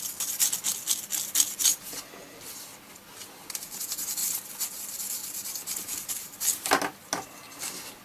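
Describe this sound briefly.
Brisk back-and-forth scrubbing on a freshly soldered iPod circuit board as it is cleaned, in quick runs of rapid strokes with quieter pauses between.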